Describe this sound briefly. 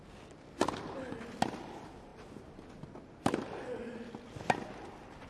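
Tennis rallies on a grass court.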